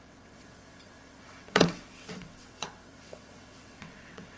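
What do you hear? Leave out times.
Clicks and taps of brush-tip felt-tip markers being handled as one is put down and another picked up.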